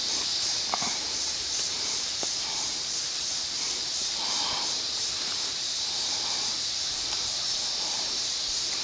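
Steady high-pitched buzzing of insects in summer woods, with a few soft crunches of footsteps on dry leaves and a couple of sharp clicks, one about a second in and one near the end.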